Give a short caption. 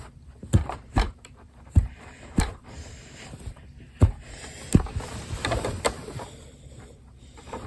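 Hard plastic parts of a NECA Bio Godzilla action figure clicking, knocking and scraping at irregular moments as the tail is worked against its stiff socket joint.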